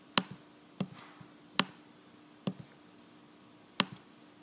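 Computer mouse button clicking: about six short, sharp clicks at uneven intervals of roughly a second, over a faint steady hum.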